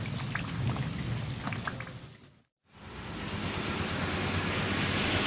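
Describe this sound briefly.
Rain falling on wet ground and a puddle.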